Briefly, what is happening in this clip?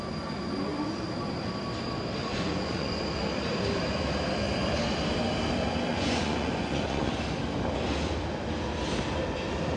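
London Underground Northern line 1995 Tube Stock train pulling out of the platform. Its traction motors whine up in pitch as it picks up speed and it grows steadily louder.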